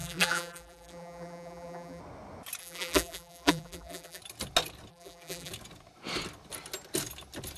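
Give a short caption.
Irregular metallic rattling, clicking and clanking of a Club steering-wheel lock being fumbled against a car's steering wheel.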